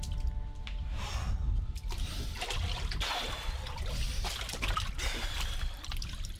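Water sloshing and splashing in a tub as someone moves in it, over a steady low rumble.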